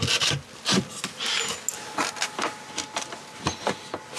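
Hands working inverter cables into place against a wooden furniture panel: irregular light clicks and knocks with brief rubbing.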